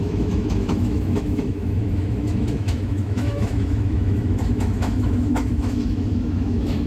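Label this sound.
diesel locomotive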